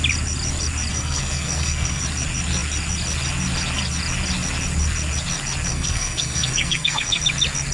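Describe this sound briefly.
Pondside ambience: an insect chirping in a fast, even pulse, with two short bird trills.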